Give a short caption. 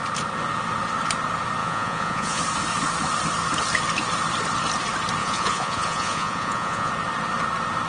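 A steady mechanical hum over milk heating in a stainless steel pot.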